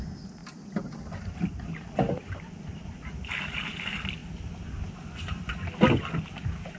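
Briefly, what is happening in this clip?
Small wooden fishing boat moving on the river, with low knocking against the hull and water lapping.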